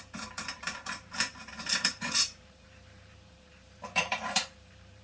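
Clicking and rattling of small metal parts as toy steam engines are handled: a run of quick clicks lasting about three seconds, then a shorter burst of rattling about four seconds in.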